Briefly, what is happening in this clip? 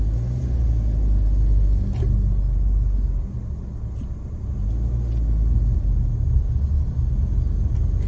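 Low, steady rumble of engine and tyres heard inside a car's cabin as it drives slowly along a narrow rough concrete road, with an occasional light knock.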